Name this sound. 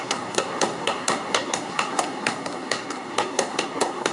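meat tenderizer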